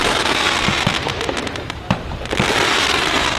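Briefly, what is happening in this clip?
Fireworks battery firing shot after shot.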